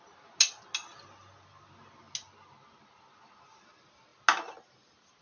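A metal spoon clinking against a stainless-steel ring mold and dishes as fried rice is spooned in: four separate sharp clinks, the loudest a little before the end.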